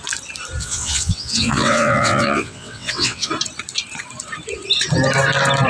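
Two faint, drawn-out animal calls, each about a second long and held on an even pitch, the second about three seconds after the first.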